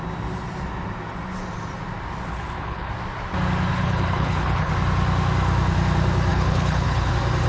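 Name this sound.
rumble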